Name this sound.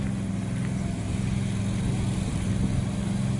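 motor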